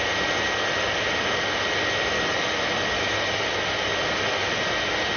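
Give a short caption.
Panasonic hair dryer blowing steadily on hair, a constant rush of air with a thin high whine.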